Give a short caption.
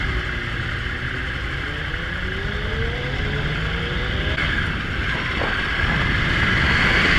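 Yamaha R1 sportbike's inline-four engine heard from an onboard camera while riding out along the pit lane, under a steady rush of wind noise.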